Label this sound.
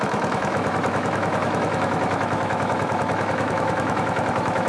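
boat engine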